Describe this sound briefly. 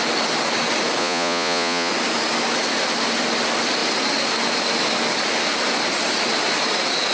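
Steady, loud machinery noise of a running bottling line: a Krones filler and conveyor moving glass bottles, a constant din with a faint steady high whine through it.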